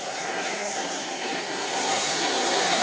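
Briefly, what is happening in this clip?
Radio-control model airplane engine running continuously, its pitch drifting gently up and down, with a steady tone held underneath.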